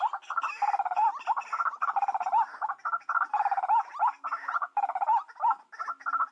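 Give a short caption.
White-breasted waterhen calling.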